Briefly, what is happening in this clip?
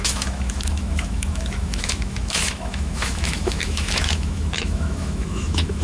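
A cat chewing its food.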